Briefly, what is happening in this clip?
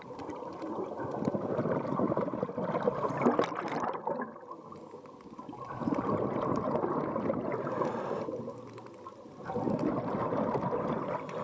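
Underwater scuba breathing.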